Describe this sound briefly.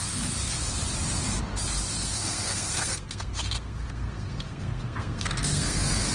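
Aerosol spray-paint can hissing in long bursts as red paint is sprayed onto a PVC pipe.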